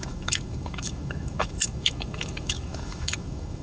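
Lip smacks and small mouth clicks of someone tasting sauce licked off a finger, with two sharp clicks just under two seconds in.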